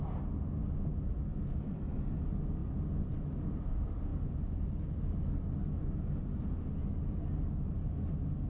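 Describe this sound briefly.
Chevrolet compact car driving at a steady pace, heard from inside the cabin: an even engine drone with tyre and road noise.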